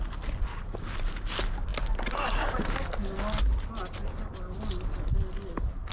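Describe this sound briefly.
Close handling noise of a tree climber's gear and body against the trunk, heard through a helmet microphone: scattered knocks, clicks and scrapes.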